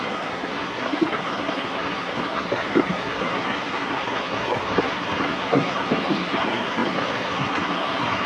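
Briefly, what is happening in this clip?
Shallow creek water running over rocks in a steady babble, with a few faint small splashes.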